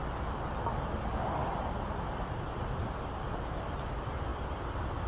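Outdoor park ambience: a steady low rush with a short, high chirp about every two seconds and a couple of light clicks; a low hum comes in near the end.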